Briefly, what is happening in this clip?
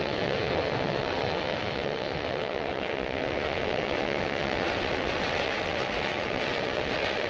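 Jet airliner's engines running, a loud steady roar with faint whining tones over it.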